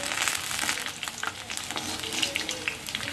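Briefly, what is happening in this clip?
Sliced ivy gourd deep-frying in hot oil in an iron kadai: a steady sizzling hiss full of sharp crackles and pops.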